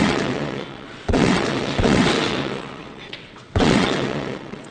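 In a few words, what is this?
bangs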